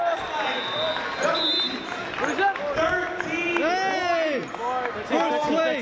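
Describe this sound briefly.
Several men shouting and whooping without clear words, cheering over crowd noise.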